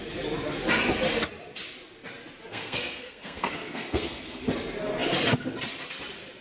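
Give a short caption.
Indistinct voices in a large echoing hall, with a few sharp thuds of arrows striking a foam target boss.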